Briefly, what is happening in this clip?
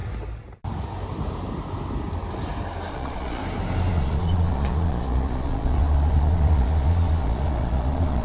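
Heavy diesel engine of an earthmoving machine running steadily, its pitch and loudness rising and falling under load.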